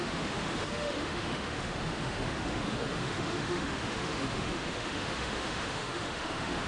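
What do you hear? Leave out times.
Steady rush of heavy thunderstorm rain and wind.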